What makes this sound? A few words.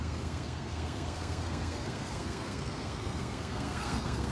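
traffic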